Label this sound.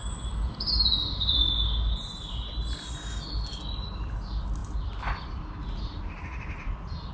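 birds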